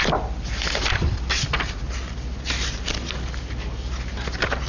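Paper pages of a textbook being flipped and leafed through by hand: a series of brief paper rustles, most of them in the first three seconds and another near the end.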